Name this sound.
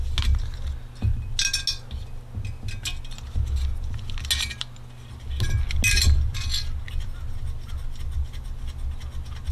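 screws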